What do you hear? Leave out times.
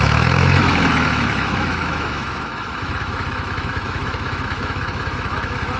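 Massey Ferguson tractor's diesel engine running steadily, hitched to a heavily loaded sugarcane trolley.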